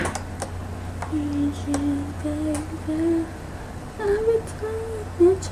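A girl humming a tune softly with her mouth closed: a run of short held notes that steps up to a higher pitch about halfway through. A few sharp clicks come just before the humming starts.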